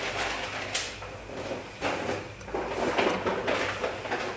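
A spoon spreading thick meat sauce over rice in an aluminium pan: irregular wet scraping against the pan, with a sharp knock about a second in.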